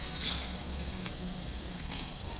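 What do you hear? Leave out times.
Outdoor insect chorus: a steady, high-pitched drone of several held tones, typical of crickets or cicadas. Runs of short falling chirps come through it a few times.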